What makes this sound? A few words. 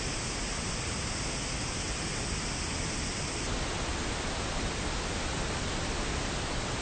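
pink noise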